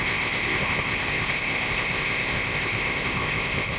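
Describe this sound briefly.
Steady drone of a trainer aircraft's nine-cylinder radial engine and propeller in cruise, with air rushing over the canopy, heard from inside the cockpit.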